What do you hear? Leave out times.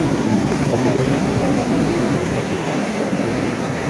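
Ocean surf breaking over a rocky reef flat and washing through the shallows.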